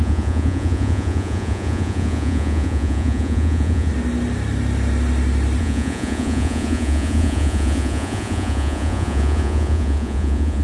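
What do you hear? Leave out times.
Class 185 diesel multiple unit pulling out of the station.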